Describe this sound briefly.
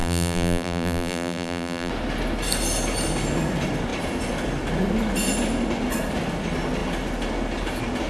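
A Virgin passenger train rolling slowly past.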